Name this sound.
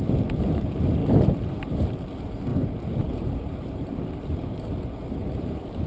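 wind noise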